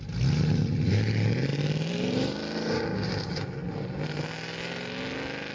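Ford Mustang V8 with an aftermarket exhaust accelerating hard away. The exhaust note climbs in pitch, drops back at upshifts and fades as the car pulls into the distance.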